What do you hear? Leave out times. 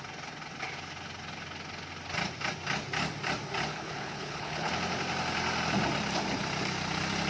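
Light truck's turbo-intercooled diesel engine labouring up a steep muddy slope.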